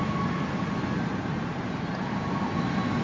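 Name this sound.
ambient drone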